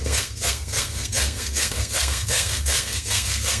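Badger-hair shaving brush working lather over a stubbled face: faint brushing in quick, even strokes, about four or five a second.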